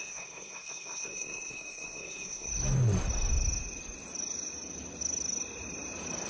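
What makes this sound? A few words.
lioness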